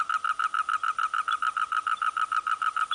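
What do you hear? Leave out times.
A frog's long, fast, evenly pulsed trill.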